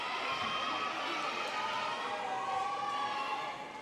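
Crowd in a large hall cheering with long, high-pitched shrieks and whoops, easing off a little near the end.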